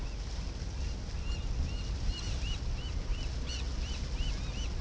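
Steady low rumble of a passing fishing boat's engine mixed with wind on the microphone. From about one and a half seconds in, a run of short, high chirps repeats about three times a second.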